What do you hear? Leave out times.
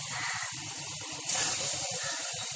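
Dough pieces deep-frying in hot oil in an aluminium kadai: a steady sizzling hiss.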